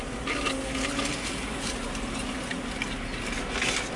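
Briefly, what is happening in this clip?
Eating sounds: chewing, with the small clicks and rustles of chicken nuggets being dipped into plastic sauce cups, over a steady low hum.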